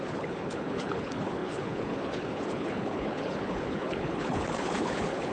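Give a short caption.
Steady rush and lapping of river current over a cobble shore.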